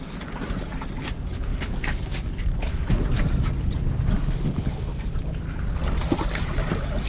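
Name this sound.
wind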